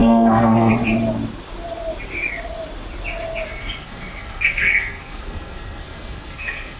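A man's mantra chant, held over a steady low drone, ends about one and a half seconds in. After it come faint, scattered bird chirps and a few short lower calls.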